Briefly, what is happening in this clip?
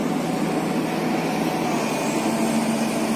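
Hydraulic excavator's diesel engine running steadily, a constant hum.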